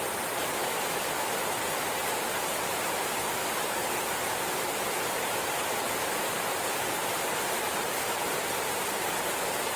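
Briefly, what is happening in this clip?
Rain pouring steadily, a loud, even hiss with no let-up.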